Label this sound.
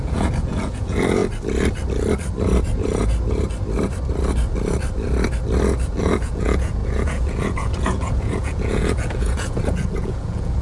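car engine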